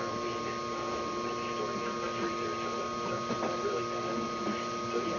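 Steady electrical hum made of a few unchanging tones, the strongest a pair of high tones close together, over faint background noise.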